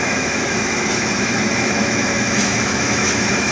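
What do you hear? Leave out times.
Steady mechanical hum and hiss of electric potter's wheels running as clay is thrown, with a faint steady high whine.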